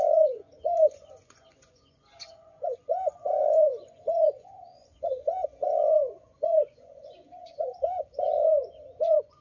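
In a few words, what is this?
dove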